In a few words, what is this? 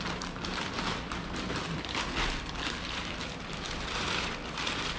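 plastic wrap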